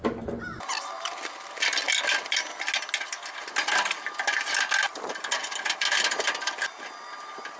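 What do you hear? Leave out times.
Irregular metallic clanks, clicks and rattles of steel pedal and linkage parts being handled and shifted under the truck's dash.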